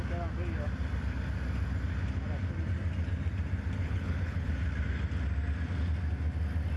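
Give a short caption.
Double-stack container train rolling past, its cars and wheels rumbling steadily.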